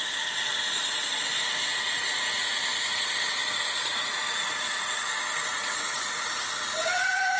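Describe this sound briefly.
MTH Premier O-gauge model of a Pennsylvania Railroad BB1 electric locomotive running, its sound system playing a steady hissing rush of the cooling fans that made the real locomotives noisy.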